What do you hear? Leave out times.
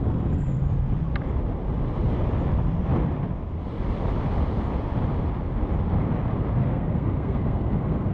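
Wind rushing and buffeting over an action camera's microphone held out on a pole in paraglider flight: a loud, steady rumbling rush that swells and eases slightly.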